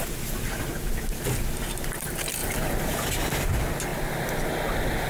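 Small boat on the water: a steady low rumble with scattered sharp knocks and clicks.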